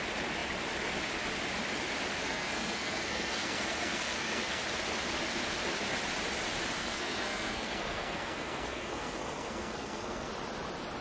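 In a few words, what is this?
stream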